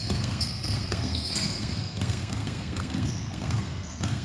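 Basketballs bouncing on a hardwood gym floor in irregular thuds, with short high squeaks of sneakers on the court, over a steady low rumble.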